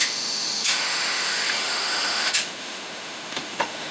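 Butane torch lighter sparking with a sharp click, its jet flame hissing steadily for under two seconds, then shutting off with another click. A few faint ticks follow near the end.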